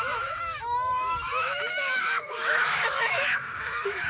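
A young girl crying hard: a run of long, high-pitched wails one after another, turning rougher and more strained in the second half.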